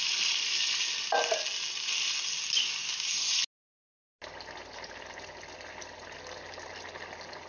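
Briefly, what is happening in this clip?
Leafy greens sizzling as they are stir-fried in a wok over a wood fire.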